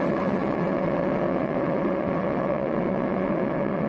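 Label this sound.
train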